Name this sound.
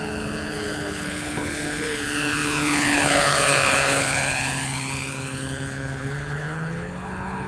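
model airplane engine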